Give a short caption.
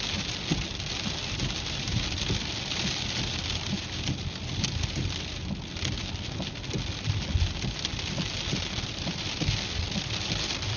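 Heavy, pounding rain of a thunderstorm cloudburst pouring down steadily.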